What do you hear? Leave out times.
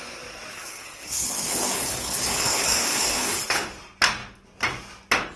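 Corded electric demolition hammer running against a masonry wall, in two spells of harsh, steady hammering.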